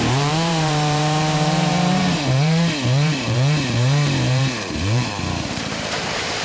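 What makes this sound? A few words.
chainsaw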